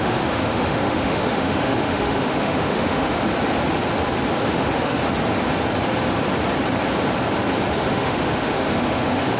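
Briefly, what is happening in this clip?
Small waterfall pouring over a rock ledge into a pool: a steady rush of falling water.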